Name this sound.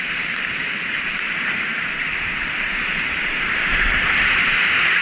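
river rapids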